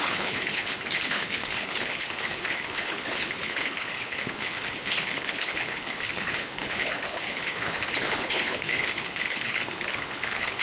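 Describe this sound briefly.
Snow foam fizzing and crackling as its bubbles pop while it dwells on and slides down a car's paintwork, a steady fine crackle.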